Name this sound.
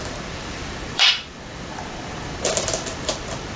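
go stones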